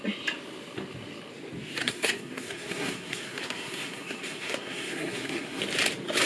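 Hands opening a small cardboard box and drawing a plastic bag out of it: cardboard flaps scraping and plastic crinkling, with sharper rustles about two seconds in and again near the end.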